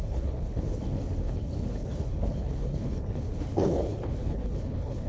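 Steady low rumble of background noise, with one short louder sound about three and a half seconds in.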